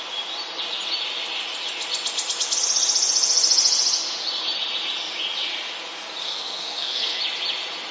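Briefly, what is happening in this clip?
Outdoor nature ambience.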